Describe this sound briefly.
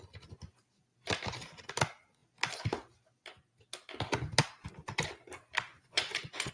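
Irregular clusters of clicks and rustles, coming in short bursts with brief pauses, over a faint low hum.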